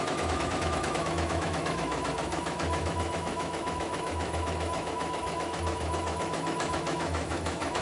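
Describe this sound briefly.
CNY E900 portable computerized embroidery machine stitching a design.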